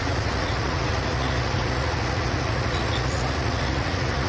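Steady low diesel drone from a passenger train standing idle at the platform, running evenly with no change in pitch.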